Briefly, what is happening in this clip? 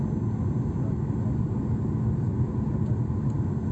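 Steady airliner cabin noise during the descent to land: engine and airflow noise heard from inside the cabin, even and unchanging, with a steady low hum running through it.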